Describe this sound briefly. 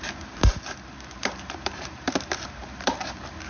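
Clear plastic clamshell package being handled and pried open: irregular plastic clicks and crackles.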